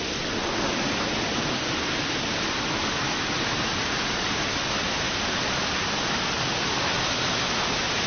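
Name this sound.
waterfall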